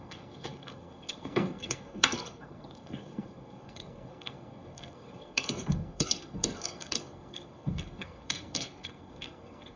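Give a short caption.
Eating sounds: chewing, with scattered clinks and scrapes of a metal spoon and fork on a ceramic plate.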